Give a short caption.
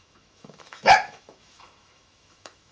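Cavapoo puppy barking.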